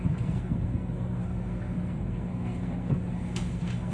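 A steady low electrical hum from running equipment, even throughout, with one faint tap about three seconds in.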